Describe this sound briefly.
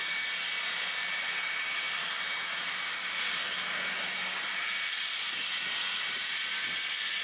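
English Electric Lightning F6 jets' Rolls-Royce Avon turbojets running on the ground at idle: a steady high whine over a loud hiss.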